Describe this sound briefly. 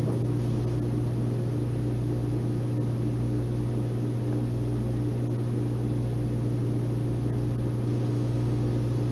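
Steady low electrical hum of a kitchen appliance, one unchanging pitch.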